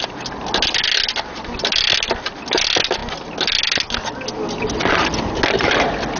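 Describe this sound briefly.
Vintage 1960s Metamec wind-up mantel clock clicking and ticking as it is handled and turned over.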